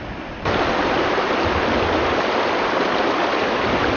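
A shallow stream rushing over stones, a steady rush of water that cuts in abruptly about half a second in, after a brief low rumble of wind on the microphone.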